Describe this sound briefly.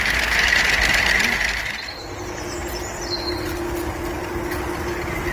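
G-scale model train running on outdoor garden track, its wheels and motors growing steadily louder as it draws near.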